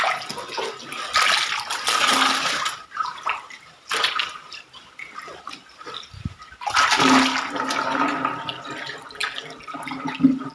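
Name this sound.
fish splashing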